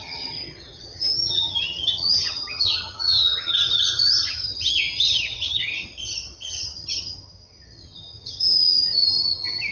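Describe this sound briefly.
Birds chirping and singing in quick, busy phrases of high trills.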